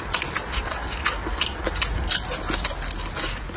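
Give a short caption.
Close-miked eating: wet chewing and crunching of braised pork belly and green chili peppers, with chopsticks clicking and scraping against the bowl in many quick, sharp clicks.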